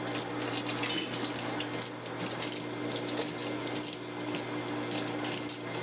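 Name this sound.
hose water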